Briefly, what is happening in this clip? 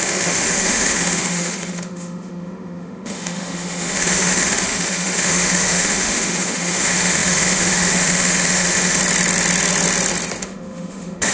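Industrial embroidery sewing machine stitching a satin-stitch flower into fabric held in a hoop.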